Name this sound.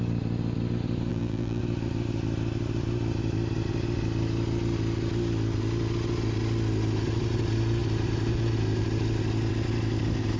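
motorcycle engine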